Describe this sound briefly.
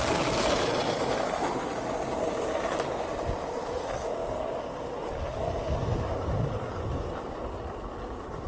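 Steady rolling rumble of small wheels on a rough asphalt path.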